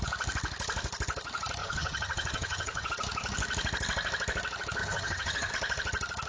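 Homemade scroll saw running, its blade stroking up and down through a small piece of wood with a steady, fast rattling chatter.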